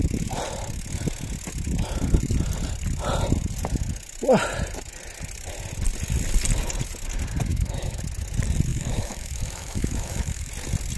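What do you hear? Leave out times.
Mountain bike riding up a rocky gravel trail: tyres crunching over loose stones and the bike rattling.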